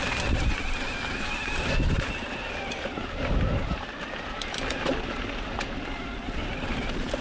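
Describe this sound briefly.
Mountain bike being ridden on a dirt trail: tyres running over dirt and rock, with rattles and knocks from the bike and several louder thumps.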